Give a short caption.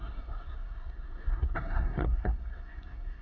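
Low wind rumble on the microphone.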